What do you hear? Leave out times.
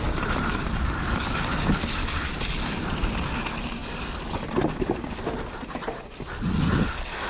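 Mountain bike riding a muddy, snowy trail: a steady rushing noise of the ride.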